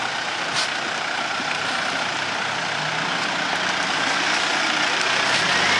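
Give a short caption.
Jeep Wrangler Rubicon's engine pulling the vehicle through deep mud.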